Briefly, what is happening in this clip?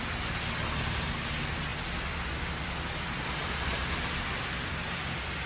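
Heavy rain and traffic on a wet highway.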